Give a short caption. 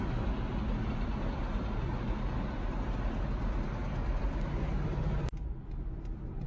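Road and engine noise inside a car cruising at highway speed, a steady low rumble.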